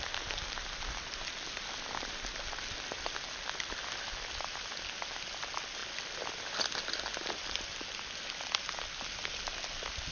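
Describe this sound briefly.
Steady rain falling: an even hiss scattered with sharp ticks of single drops.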